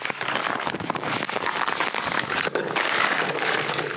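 Potatoes tumbling out of a cloth tote bag into a stainless-steel mixing bowl and onto a wooden counter: a dense run of irregular knocks and thuds with the bag rustling.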